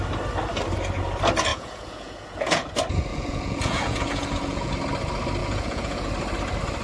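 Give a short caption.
JCB 3DX backhoe loader's diesel engine working as it digs and loads soil, with a few sharp knocks of the bucket and falling earth.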